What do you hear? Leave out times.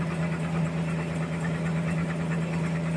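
Large band sawmill running and sawing a big trembesi (rain tree) log lengthwise into boards: a steady low machine hum under the hiss of the blade cutting.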